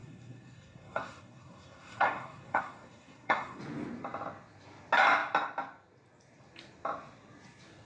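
Irregular clunks and clinks of a glass mixing bowl knocking on a stone countertop as hands squeeze and mix crumbly radish-and-flour dough in it, about eight in all, the loudest about halfway through.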